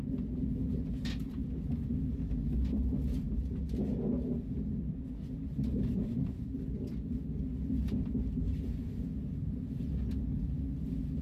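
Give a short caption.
KTX high-speed train running on the rails, a steady low rumble heard from inside the passenger cabin, with occasional faint clicks and knocks.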